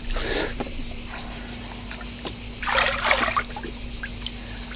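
Crickets chirping steadily, with water sloshing briefly twice, about half a second in and again around three seconds in.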